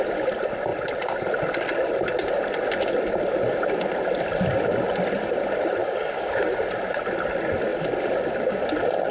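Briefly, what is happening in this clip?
Underwater pool ambience picked up by a submerged camera: a steady muffled rushing noise with scattered sharp clicks and knocks.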